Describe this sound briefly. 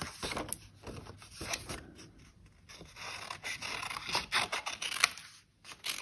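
Small scissors cutting through patterned paper in short snips, with the paper rustling as the sheet is turned.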